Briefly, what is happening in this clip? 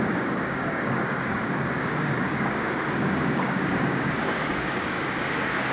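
Heavy thunderstorm rain and strong wind, a steady rushing noise.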